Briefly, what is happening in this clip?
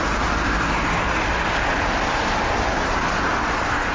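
Steady outdoor street ambience: road traffic passing at a distance, with a constant low rumble underneath.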